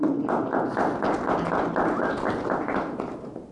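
Audience clapping: a few people applauding at a steady pace, about four claps a second, dying away about two and a half seconds in.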